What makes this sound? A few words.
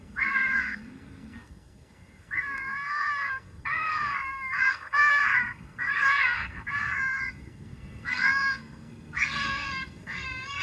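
predator call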